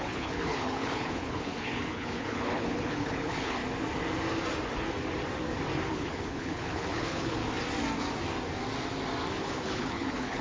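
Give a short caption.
A pack of 410 sprint cars racing on a dirt oval, their 410-cubic-inch V8 engines running hard at high revs. The engine pitch rises and falls continuously as the cars lap.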